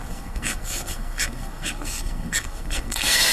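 Pen writing on paper: quiet, short scratchy strokes, about three a second, as letters and lines are drawn.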